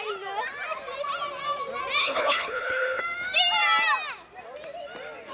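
Many children's voices shouting and calling out together, with long drawn-out high shouts in the middle, then quieter near the end.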